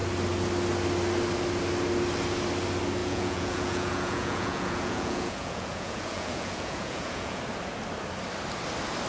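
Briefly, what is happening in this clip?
Sea waves washing and wind on the microphone, a steady rushing noise.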